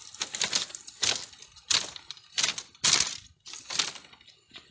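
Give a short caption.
Footsteps crossing a loose, broken bamboo-slat footbridge.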